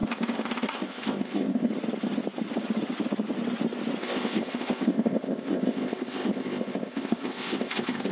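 Robinson R22 helicopter in low, fast flight, heard from inside the cockpit: a loud, steady drone of piston engine and rotor with a fast flutter running through it.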